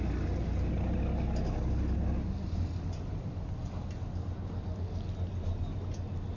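A passenger ferry's diesel engine rumbling as the boat comes in to the pier; the engine note changes about two seconds in as it manoeuvres alongside.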